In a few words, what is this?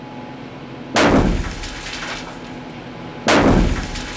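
explosion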